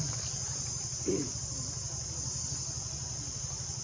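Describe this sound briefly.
Steady, high-pitched chorus of insects droning without a break, over a steady low hum.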